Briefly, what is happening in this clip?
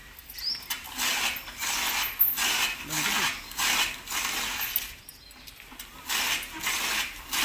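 Hand milking a cow.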